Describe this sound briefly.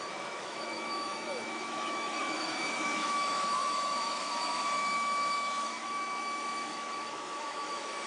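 Corded electric leaf blowers running continuously, a steady high-pitched motor whine over a loud rush of air.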